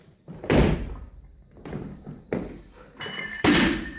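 A loaded barbell with bumper plates during a jerk and its lowering. A heavy thud comes about a second in, then a few lighter knocks and plate rattles. Near the end there are two loud thuds with metallic ringing as the bar and plates come down onto the floor.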